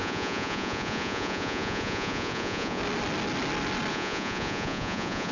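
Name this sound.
motorcycle engine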